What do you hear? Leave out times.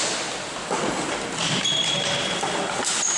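Ball hockey play: repeated knocks and thuds of sticks and ball, with several brief high squeaks.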